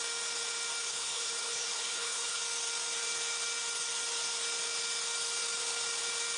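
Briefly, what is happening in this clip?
CNC router spindle whining steadily as a fine engraving bit cuts into wood, with a loud hiss of cutting.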